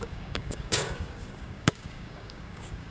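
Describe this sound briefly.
Basketball being dribbled on a hard court.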